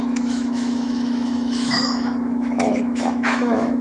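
A steady low hum runs throughout, with faint scattered clicks and a few brief, quiet voice sounds in the second half.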